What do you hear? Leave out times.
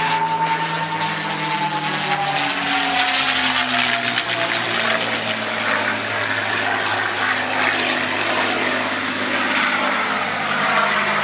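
North American P-51D Mustang's Packard Merlin V12 engine and propeller in aerobatic flight, the engine note bending up and down in pitch as the aircraft manoeuvres and changes distance.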